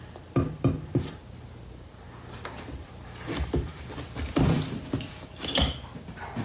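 Metal utensils clinking and scraping on a ceramic plate: three light taps about half a second in, then two louder knocks later on, the last with a brief ring.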